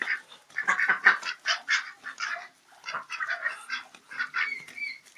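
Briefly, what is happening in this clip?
A flock of domestic ducks quacking in a busy, continuous chorus of rapid overlapping calls, excited by being hand-fed.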